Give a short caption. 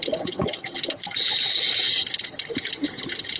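Scuba diver breathing underwater through a regulator.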